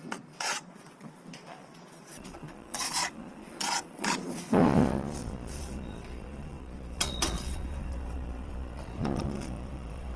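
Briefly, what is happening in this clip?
Bricklaying work on a scaffold: a run of uneven scraping and rasping strokes with light clinks of tools and materials.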